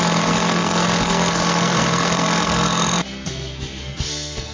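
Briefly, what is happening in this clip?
Moki 2.10 two-stroke glow model-aircraft engine running on a test bench during its break-in, a steady high buzz.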